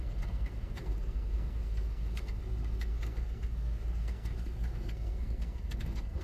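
Vehicle engine running while driving on a rough dirt road, heard from inside the cab: a loud, steady deep rumble with frequent sharp knocks and clatters from the cab over the bumps.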